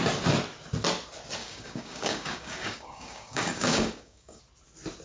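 A cardboard shipping box being opened by hand: scattered knocks and rustles of cardboard, with a short, loud rip a little under 4 seconds in.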